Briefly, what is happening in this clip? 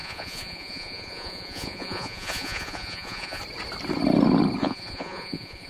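Koala calls.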